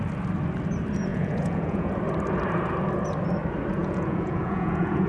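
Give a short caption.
Twin rear-mounted Williams FJ44-3A turbofans of a Cessna Citation CJ3 business jet climbing away after takeoff.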